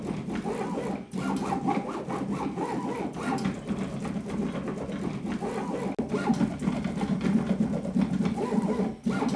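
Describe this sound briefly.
Closed-loop stepper motors driving a three-axis igus gantry robot with belt-pulley X and Y axes and a lead-screw Z axis: a mechanical whine and hum that rises and falls in pitch as the axes speed up and slow down.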